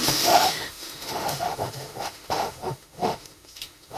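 Vinegar glugging out of a white plastic jug as it is poured into a clay volcano: a short rush of noise at the start, then irregular gulps.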